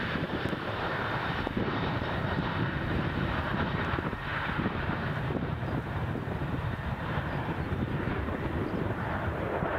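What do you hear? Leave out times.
Boeing 737-800's CFM56-7B turbofan engines at takeoff thrust during the takeoff roll: a loud, steady jet noise, heaviest in the low end.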